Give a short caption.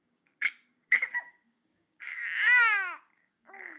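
Baby vocalizing: two short squeaks.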